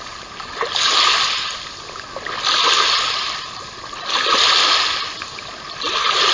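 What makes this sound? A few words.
waves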